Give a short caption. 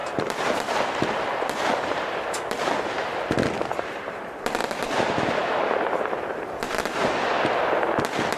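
ZENA Kracherblitz fireworks cake (batterie) firing shot after shot: launch thumps and sharp bangs over a dense, continuous crackle of bursting crackling stars.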